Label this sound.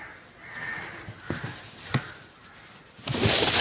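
fabric rustling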